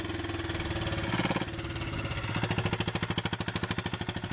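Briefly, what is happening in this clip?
Patpat farm motor cart's single-cylinder diesel engine running with a rapid, even chugging as the cart is driven about.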